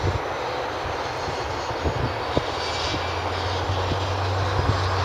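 De Havilland Canada DHC-3 Turbo Otter's turboprop engine spooling up during start, with a steady high whine as the propeller begins to turn slowly. A steady low hum comes in about halfway through.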